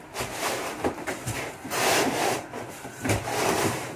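Cardboard scraping and rubbing against cardboard as a long guitar box in white packing is slid up out of its shipping carton, in uneven rasping strokes, loudest about halfway through.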